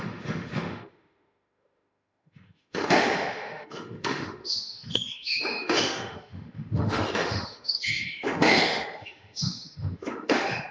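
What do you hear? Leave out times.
Squash rally.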